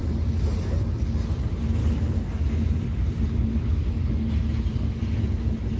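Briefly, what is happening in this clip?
Freight train hopper cars rolling past close by: a steady deep rumble of steel wheels on the rails.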